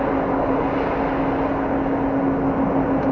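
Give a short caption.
Airbus A320 jet engines running steadily: a constant rushing noise with a steady hum, no rise or fall in pitch.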